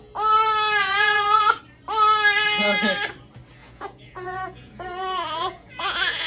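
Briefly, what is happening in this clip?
Young infant crying.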